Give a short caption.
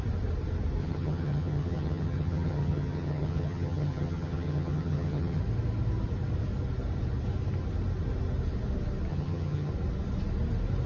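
Volvo B9TL double-decker bus heard from inside the cabin while driving: its rear-mounted six-cylinder diesel and drivetrain give a steady low rumble, with faint whines that glide up and down in pitch as the bus speeds up and slows.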